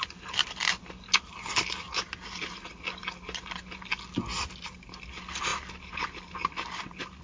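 Close-miked chewing of broken rice and grilled meat, with irregular wet mouth clicks and crackles, and a metal fork scraping in a styrofoam takeout box.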